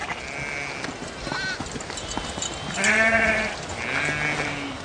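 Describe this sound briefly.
Sheep bleating, about four wavering calls one after another.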